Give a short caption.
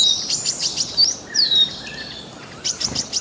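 Hummingbird calls: many short, high, thin chirps that sweep downward, coming in quick clusters of a few at a time, with a few sharp clicks among them.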